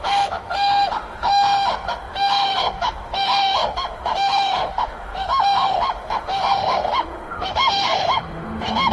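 A mated pair of common cranes giving their unison call: a rapid, loud series of calls, about two to three a second, in close synchrony.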